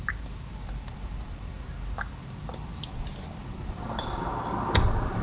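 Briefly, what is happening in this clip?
Scattered light clicks, taps and mouth noises from two people signing to each other in silence, their hands and clothing moving.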